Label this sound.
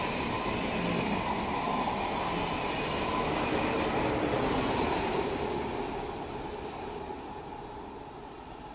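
train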